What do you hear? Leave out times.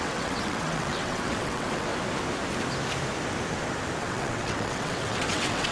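City street traffic on rain-wet roads, a steady wash of tyre and engine noise.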